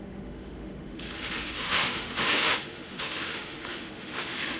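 Gift-wrap paper being handled and crinkled by hand: a long run of rustling from about one to three seconds in, then a few shorter crinkles.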